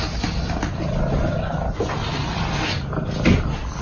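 Domestic cat purring steadily while being brushed, with the soft rasp of brush strokes through its fur and a short click about three and a half seconds in.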